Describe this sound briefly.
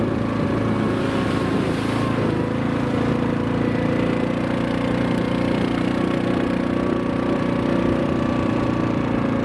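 ATV engine running steadily as the machine drives along a rough dirt trail.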